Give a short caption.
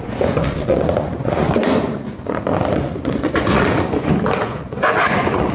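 A cardboard printer box being handled and opened on a tabletop: cardboard scraping and rubbing against the table, with irregular knocks and thumps throughout.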